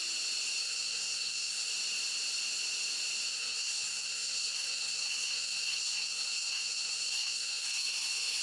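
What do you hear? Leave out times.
F-15E Strike Eagle's twin F100 turbofan engines running on the ground: a steady high-pitched turbine whine over a hiss. It jumps in level abruptly a few times as the shots change.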